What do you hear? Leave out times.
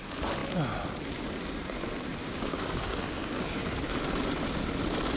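Mountain bike running fast down a dirt trail.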